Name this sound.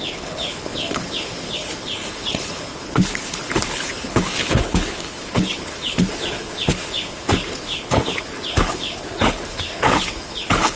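digging tool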